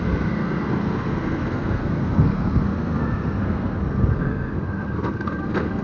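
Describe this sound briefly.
Motorcycle riding in town traffic: its engine running steadily under road and wind noise on the bike-mounted camera's microphone.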